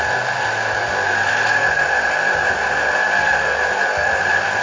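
Electric citrus juicer motor whirring steadily with a high whine while a lemon half is pressed down onto its reamer.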